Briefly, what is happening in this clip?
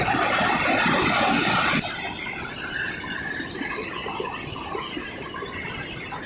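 Rushing whitewater of the Yellowstone River rapids.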